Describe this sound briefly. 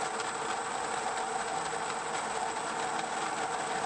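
Mueller Ultra-Grind conical burr grinder running, grinding coffee beans on a fine espresso setting straight into a portafilter.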